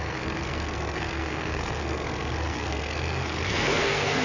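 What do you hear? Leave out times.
Drag racing car engines running loudly.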